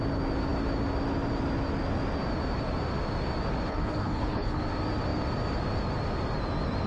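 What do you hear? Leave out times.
BMW R1150GS motorcycle riding at speed: its boxer twin engine running under a steady rushing of wind and road noise.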